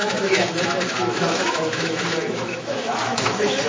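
Indistinct chatter of many voices in a large room, with the quick clicking of a 4x4 Rubik's cube being turned during a speed solve.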